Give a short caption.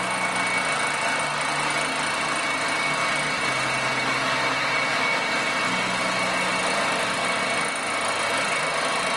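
Circa 1948 Gorton 8-1/2D vertical milling machine running.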